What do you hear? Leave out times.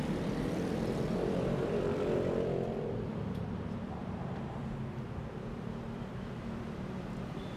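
Steady road traffic noise.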